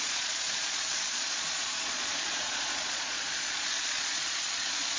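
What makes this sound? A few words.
steam locomotive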